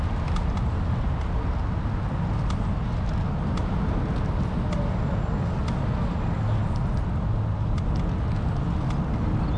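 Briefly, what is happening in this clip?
Steady low road and wind rumble from travelling in traffic.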